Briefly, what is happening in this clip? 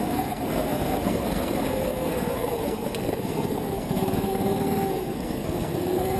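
Go-kart's small engine heard from on board, running under way.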